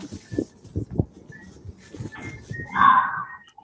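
A brief wordless vocal sound from a child over a video call about two and a half seconds in, following faint scattered knocks and handling noise.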